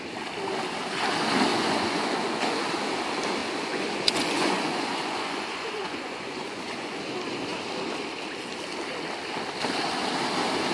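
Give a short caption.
Small waves washing in over a shingle beach.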